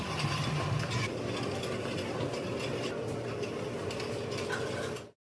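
Rattling and clicking of a wheeled IV pole's casters and fittings as it is pushed along, over steady background noise. The sound cuts out abruptly about five seconds in.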